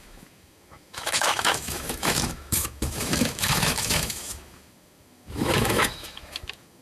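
Plastic VHS cassettes clattering and rattling as they are rummaged through in a box. After a short pause there is a second, briefer burst of plastic handling as one cassette in its sleeve is picked up.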